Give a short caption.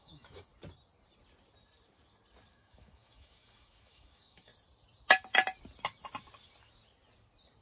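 Small birds singing, with quick runs of short high chirps repeating throughout.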